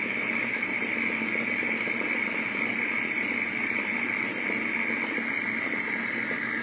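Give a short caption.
Whine of a small vehicle's two 14.8 V DC motors, spun up by PWM from low to high.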